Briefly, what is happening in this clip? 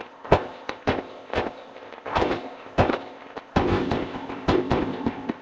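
A fireworks display: ground fountains and cakes firing a dense, rapid barrage of bangs and crackles over a steady hiss.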